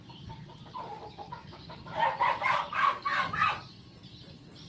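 A chicken clucking: a fast run of short, sharp clucks about two seconds in, trailing off before the fourth second.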